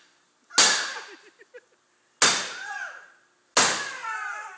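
A bat smashing into the sheet-metal body of an old pickup truck: three hard blows about a second and a half apart, each with a short metallic ring dying away.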